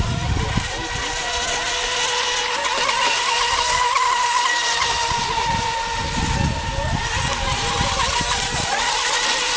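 Radio-controlled racing monohull boats running flat out across the water, giving a steady high-pitched motor whine, with other tones sliding up and down as boats pass. Low rumbling comes and goes underneath.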